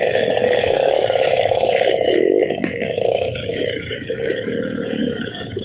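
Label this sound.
motorcycle engine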